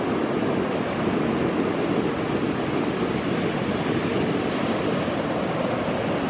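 Ocean surf breaking and washing up the beach: a steady, loud rush of white water.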